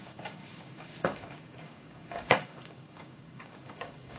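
Cardboard and plastic toy packaging being handled, with light rustling and scattered clicks; a sharp snap about two and a half seconds in is the loudest sound, with a smaller click about a second earlier.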